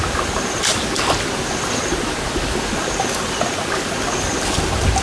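Countryside ambience: a steady faint hiss with a few short, high chirps, and a sharp click about half a second in, followed by a smaller one.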